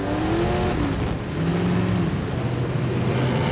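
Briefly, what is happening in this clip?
Demolition derby car's engine, heard from inside the stripped cabin, revving up and down repeatedly as the car drives and maneuvers, its exhaust pipes standing straight up through the hood.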